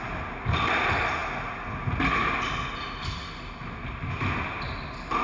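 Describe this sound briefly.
Squash rally.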